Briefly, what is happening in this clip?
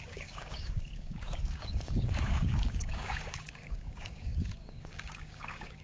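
Feet wading and splashing through shallow water in a flooded rice paddy, with irregular small splashes throughout.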